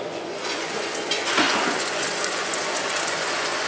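Recirculated wort from the pump's return line pattering and trickling onto the grain bed in a brew-in-a-bag mash kettle, a steady fine crackle like light rain, louder from about half a second in.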